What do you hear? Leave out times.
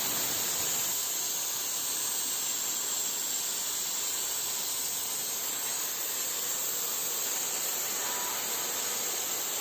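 Cutting torch of a CNC plate-cutting machine cutting through mild steel plate: a steady, loud hiss with no breaks.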